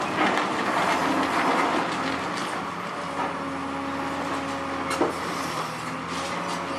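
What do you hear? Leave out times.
Liebherr R954B high-reach demolition excavator's diesel engine running steadily under hydraulic load, while its NPK concrete shear crunches through the building's concrete and rubble clatters down.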